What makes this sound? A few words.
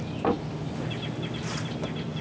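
bird and lid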